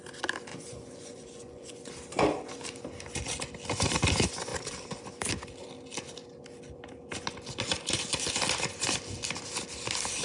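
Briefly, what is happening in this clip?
Sheets of paper being handled and rustled in irregular bursts, with a few sharp clicks, over a faint steady hum.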